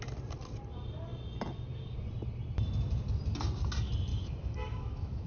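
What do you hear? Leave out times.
A metal spoon scrapes and clinks against steel pots as parboiled rice is spooned in a layer over the chicken for biryani. A few separate clinks stand out over a steady low rumble.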